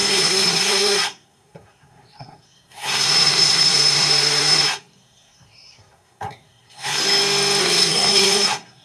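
Power drill with a cobalt bit drilling out the spot welds in a Datsun's rusted sheet-steel rear quarter panel. It runs in three steady bursts of just under two seconds each, with pauses of about two seconds between them.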